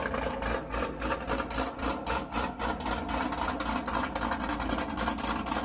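Holden-badged V8 sedan's engine idling, heard close to its rear exhaust, with a steady deep rumble and a rapid, uneven pulse.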